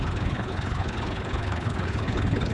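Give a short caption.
Farm tractor's engine running steadily as it works its front loader.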